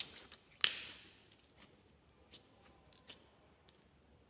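Sticky slime being squeezed and pulled apart by hand. There are two loud crackling pops about a quarter-second and just under a second in, then scattered fainter clicks and pops.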